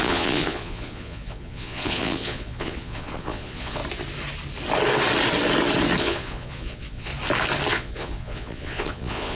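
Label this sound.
sponge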